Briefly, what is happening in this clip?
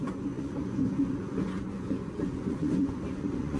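A passenger train running along the track, heard from an open window or door of the coach: steady rumble of wheels on rails with frequent clicks over the rail joints.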